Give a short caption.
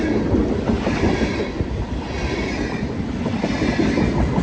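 Freight train of tank cars rolling past.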